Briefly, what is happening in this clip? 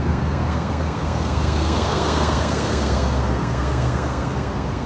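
Road traffic noise: a steady low rumble.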